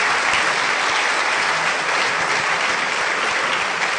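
Theatre audience applauding steadily: a dense, even clapping from many hands.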